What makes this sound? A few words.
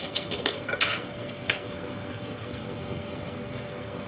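wood tapping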